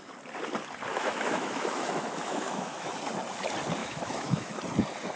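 Shallow bay water sloshing and splashing, with wind on the microphone. There are two soft, low thumps about four and four and a half seconds in.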